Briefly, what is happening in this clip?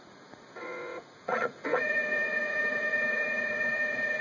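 Brother MFC-J825DW flatbed scanner scanning a page: the scan-head motor gives a few short stutters.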